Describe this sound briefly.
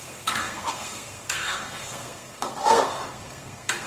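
A long metal spoon stirring thick egg sambal in a metal wok as it cooks down.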